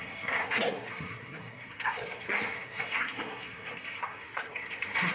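Water sloshing and splashing in irregular bursts, with a faint low hum underneath.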